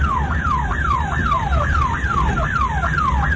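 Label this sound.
siren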